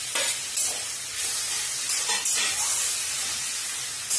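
Onion, garlic and tomato masala sizzling steadily in a metal wok, with about six sharp scrapes and clinks of a spatula against the pan as it is stirred.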